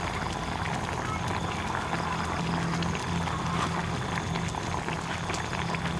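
Pork leg pieces frying in hot oil in a wok, a steady sizzle full of small crackles.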